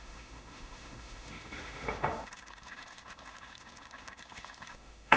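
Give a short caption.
A pot of tomato-based stew simmering and being stirred with a wooden spoon in a steel pot.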